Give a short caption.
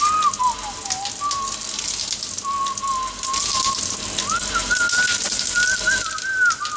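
Someone whistling a wandering tune over the hiss of running water, with fine crackling and splashing in the hiss.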